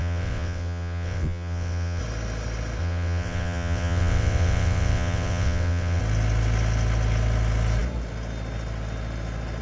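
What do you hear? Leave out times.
XCMG XE60G mini excavator's diesel engine running steadily, working harder for spells and dropping back, as the machine hauls itself onto a dump truck with its boom and tracks.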